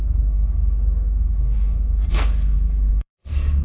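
Short hiss of an aerosol spray-paint can about two seconds in, over a steady low workshop hum; the sound drops out completely for a moment near the end.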